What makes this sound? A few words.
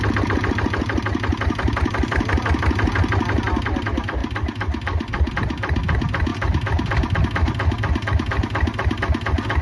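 diesel engine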